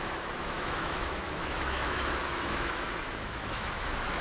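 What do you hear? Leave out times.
Motorcycle on the move on a wet street: a steady rush of wind and road noise over the low running of the engine, with tyre spray from the water on the road.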